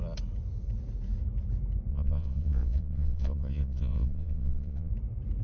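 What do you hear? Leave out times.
Inside a moving car: a steady low rumble of engine and tyres on a snow-covered road, with occasional small clicks and knocks from the cabin.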